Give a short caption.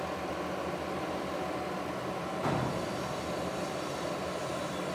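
Liebherr 944C hydraulic excavator's diesel engine running steadily under load.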